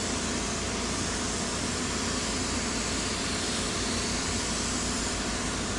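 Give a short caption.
Steady rushing hiss of compressed air through a gravity-feed spray gun as paint is sprayed, over the constant drone of an inflatable paint booth's blower fan.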